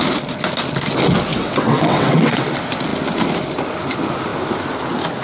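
Gift-wrapping paper and ribbon rustling and crinkling as hands untie the bow on a wrapped present: scattered crackles, busiest in the first few seconds and thinning out toward the end.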